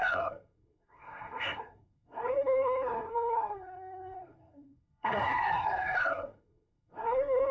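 Coyote howling: a series of about five drawn-out calls, most sliding down in pitch, one short one rising, the longest in the middle.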